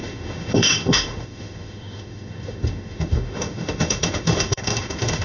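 Wire balloon whisk clinking against a glass mixing bowl while cocoa powder is whisked into cake batter. Two sharp clinks come about half a second in, then a quick run of clinking strokes from about two and a half seconds in.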